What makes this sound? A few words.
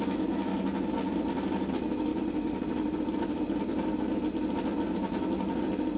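race car engine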